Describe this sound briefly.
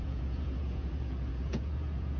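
Steady, loud drone of a vertical TMR feed mixer and the engine driving it while the mixer unloads feed out of its side discharge chute.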